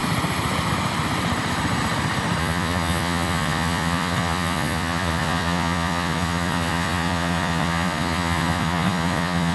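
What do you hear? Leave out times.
Airbus EC145 helicopter's twin turboshaft engines running.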